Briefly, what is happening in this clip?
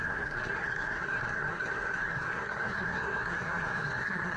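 Motorcycle engine running steadily at cruising speed, heard from on the moving bike.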